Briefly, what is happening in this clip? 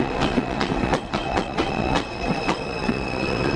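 Bombardier R142 subway train pulling into an elevated station: wheels clacking over the rail joints as the cars run past.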